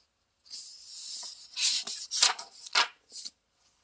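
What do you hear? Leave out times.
A page of a picture book being turned by hand: paper rustling and swishing, with several sharp crackles as the page goes over. A softer brush follows.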